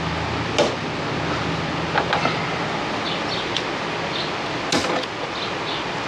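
A few sharp knocks and clicks of parts and tools being handled at a workbench, the loudest a little after four and a half seconds in, over a steady low hum.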